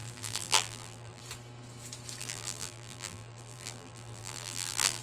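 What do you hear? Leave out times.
Clear plastic bubble wrap crackling and crinkling as hands tear it open and pull it off plastic bottles, with a few louder snaps, over a steady low hum.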